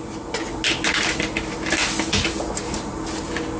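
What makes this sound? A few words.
bottle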